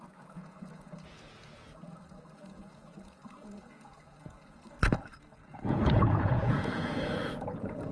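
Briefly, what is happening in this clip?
Scuba diver breathing underwater through a regulator.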